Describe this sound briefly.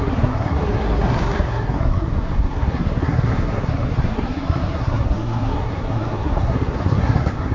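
Wind buffeting the phone's microphone: a loud, steady, fluttering low rumble.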